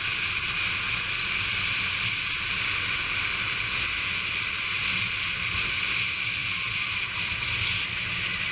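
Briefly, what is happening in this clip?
Go-kart engine running at racing speed, heard from a camera on the kart itself, mixed with wind and wet-track spray noise. The sound stays steady.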